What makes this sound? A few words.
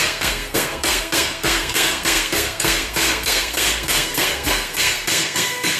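chipping hammer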